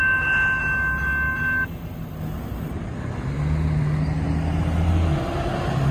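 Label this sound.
crossing bell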